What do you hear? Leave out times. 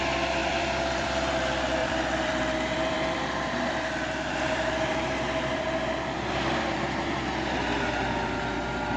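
Farm tractor's diesel engine running steadily while working a field.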